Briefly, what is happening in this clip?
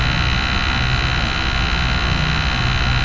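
Steady electrical mains hum with hiss, and about six faint, sharp clicks scattered through it.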